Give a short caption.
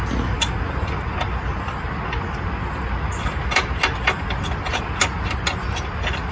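Scattered light metallic clicks and taps from hands working a brake line fitting at the wheel.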